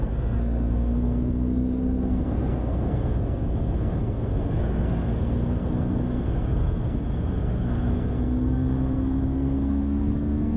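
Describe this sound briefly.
Engine of a road vehicle under way, its pitch climbing and dropping back several times as it accelerates and eases off.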